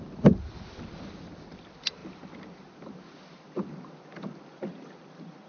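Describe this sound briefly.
Small waves lapping and slapping irregularly against a fishing kayak's hull.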